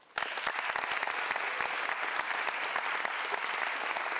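Audience applauding, a dense run of many hands clapping that starts about half a second in and cuts off suddenly at the end.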